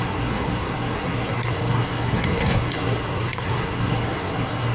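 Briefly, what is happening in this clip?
Computer mouse clicking.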